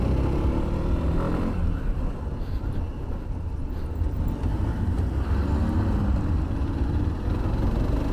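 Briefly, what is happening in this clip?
Motorcycle engine ridden through a tight course, rising in pitch under throttle several times and dropping back between, over a strong low wind rumble on the microphone.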